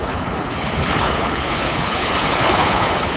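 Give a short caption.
Wind buffeting the phone's microphone over a steady rush of North Sea surf.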